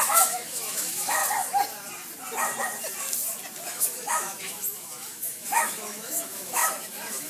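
A papillon, a small toy dog, barking repeatedly: several short, sharp barks spaced roughly a second apart, over the chatter of a crowd.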